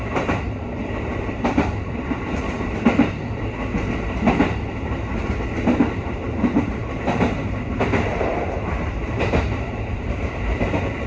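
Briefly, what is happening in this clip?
Interior sound of a JR West 221 series electric train running along the line: a steady low rumble, with the wheels clacking over rail joints.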